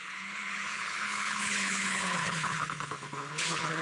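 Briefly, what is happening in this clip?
Rally car engine running hard and growing louder as it approaches, its pitch falling as the driver comes off the throttle for a bend.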